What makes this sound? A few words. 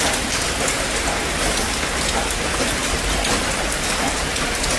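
rain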